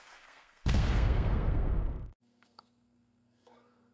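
A loud explosion-like blast begins abruptly about a second in, lasts about a second and a half and cuts off suddenly. A faint steady hum follows.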